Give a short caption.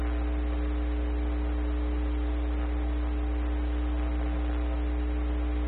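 Steady electrical hum: a low drone with several fixed higher tones above it, unchanging throughout.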